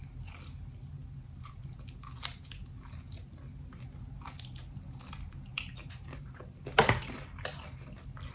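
A person chewing a crispy fried chicken wing up close: small crunches and crackles of the breading come every second or so, with one louder crack about six and a half seconds in.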